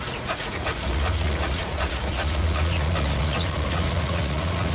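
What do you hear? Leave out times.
Christoph & Unmack stationary engine running steadily with a fast, even beat while driving a band saw.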